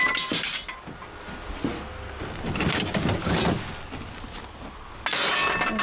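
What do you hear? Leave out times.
Pieces of scrap steel clanking and clattering as they are handled and dropped onto a pile, a run of separate metal knocks. A few of the hits ring on briefly.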